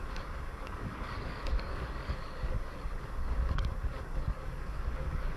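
Wind buffeting the microphone of a camera on a moving bicycle, a steady low rumble with road and traffic noise, and a few sharp clicks or rattles, the sharpest about three and a half seconds in.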